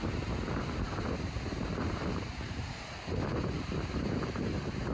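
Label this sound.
wind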